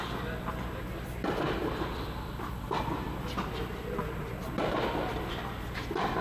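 Tennis rally: a ball struck by rackets and bouncing on a hard court, sharp pops about every second and a half, two of them louder than the rest, each echoing in a large indoor tennis dome.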